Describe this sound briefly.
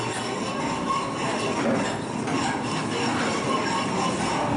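Continuous loud mechanical noise with high metallic squealing.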